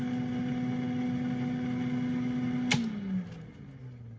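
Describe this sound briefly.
Air fryer's fan motor running with a steady hum.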